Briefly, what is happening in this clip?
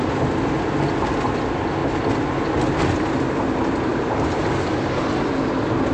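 Steady rumble of a moving vehicle's road and engine noise, heard from on board.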